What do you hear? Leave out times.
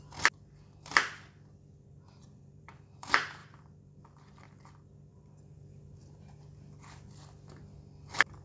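Chef's knife cutting through a luffa gourd and hitting a wooden cutting board: about five sharp, separate crunching cuts, spaced unevenly, over a faint steady hum.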